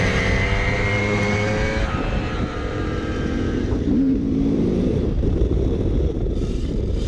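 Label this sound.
motorcycle engine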